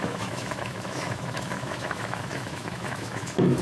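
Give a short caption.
Pot of tofu and vegetable soup boiling hard, bubbling steadily.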